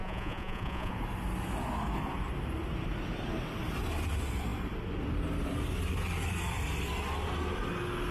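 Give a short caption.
City street traffic: cars and other motor vehicles running and passing, a continuous rumble with engine hum that swells and fades several times.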